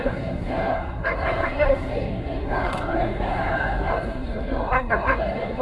Thousand Protesters gather making event, Everyone singing protest songs, Selling ice cream diner, Shouting slogans, Binaural recordings, Sony Pcm d50+ Soundman OKM II
Taipei City, Zhongzheng District, 林森南路地下道, 10 October